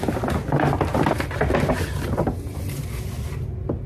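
Paperboard box being handled and closed by hand: a run of rustling, crinkling and light tapping for about three seconds, then a single sharp tap near the end.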